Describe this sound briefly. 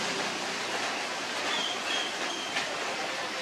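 Steady hiss of falling rain, with a few sharp clicks scattered through it.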